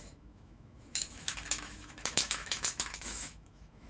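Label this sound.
spray can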